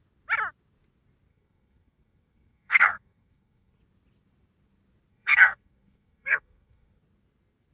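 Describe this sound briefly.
Grey francolin calling: five short calls at uneven intervals.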